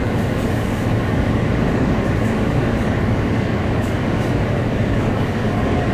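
Steady low rumble and hum of an R160 subway train standing at the platform with its doors open, with a few faint light ticks.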